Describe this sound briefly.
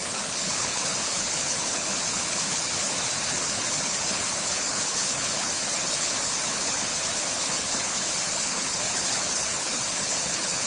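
Small waterfall cascading over rocky ledges.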